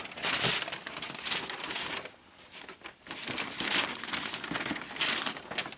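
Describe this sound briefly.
Large paper instruction sheet rustling and crinkling as it is handled and turned over.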